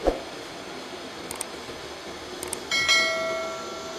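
A dull thump, a couple of light clicks, then a butcher's steel knife clanging against metal with a ringing tone that fades over about a second.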